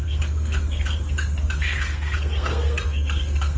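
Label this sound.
ticking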